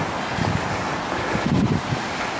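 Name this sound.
wind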